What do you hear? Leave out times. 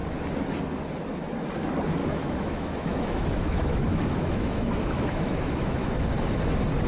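Whitewater rushing and splashing around a kayak as it runs down a creek rapid, heard close to the water.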